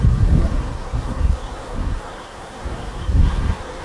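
Wind buffeting the microphone in uneven low gusts, with footsteps brushing through long grass. A few faint high bird chirps come in about halfway through.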